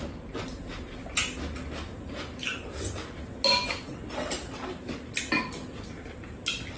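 Spoons and chopsticks clinking against ceramic bowls during a meal: scattered light clicks, with one louder ringing clink a little under three and a half seconds in.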